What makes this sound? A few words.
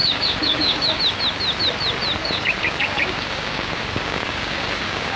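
bird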